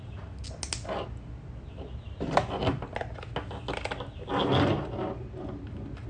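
Small plastic wiring connector being handled: a few short clicks and scrapes as its terminal position assurance (TPA) lock is pushed in and the connector is fitted into the Serial Data Gateway module.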